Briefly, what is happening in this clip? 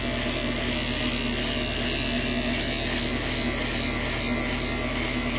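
Handheld electric beard trimmer running steadily as it cuts beard hair, a continuous even buzz.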